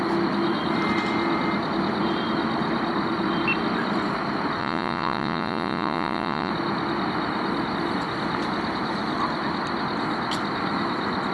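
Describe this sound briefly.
Steady mechanical hum of a running engine or machine.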